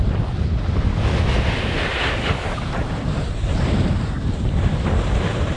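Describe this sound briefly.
Wind buffeting the camera microphone during a fast snowboard run, a continuous low rumble mixed with the hiss of the board sliding on snow.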